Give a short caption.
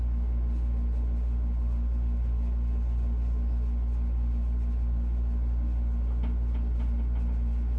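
A steady low electrical-sounding hum with a few faint steady tones above it, unchanging throughout.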